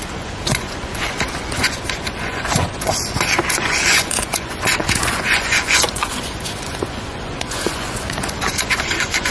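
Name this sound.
scraping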